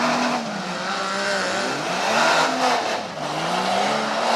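Tuff truck's engine revving hard as it drives an obstacle course, its pitch climbing and dropping back in three surges.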